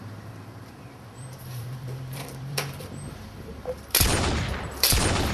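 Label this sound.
gunshot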